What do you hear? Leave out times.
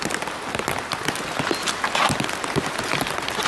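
Rain falling.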